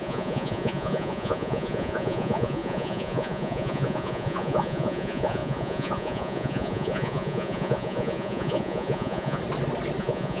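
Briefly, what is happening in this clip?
Steady trickle of running water over a low, even hum.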